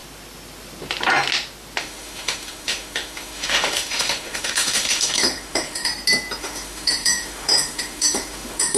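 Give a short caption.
Cutlery on crockery at a meal table.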